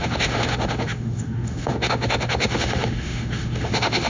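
A coin scratching the coating off a paper scratch-off lottery ticket in quick rubbing strokes. The scratching eases briefly a little over a second in, and there is a single sharp click a little before the two-second mark.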